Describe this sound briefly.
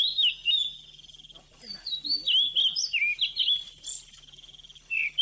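Oriental magpie-robin (kacer) singing.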